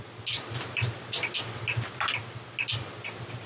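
Light, irregular clicks and taps, about two or three a second, as cherry tomatoes are halved with a small knife over a glass baking dish and the halves drop into it.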